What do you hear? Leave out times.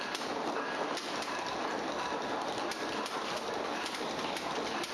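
A machine running steadily with a dense, rapid clatter of small clicks.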